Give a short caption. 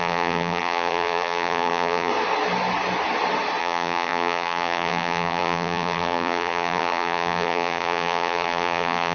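Electric fan running with a steady hum.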